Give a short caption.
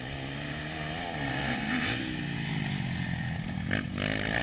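Motocross dirt bike engine heard from on board, revving up and dropping back over and over as it is ridden around the track, with a few sharp knocks.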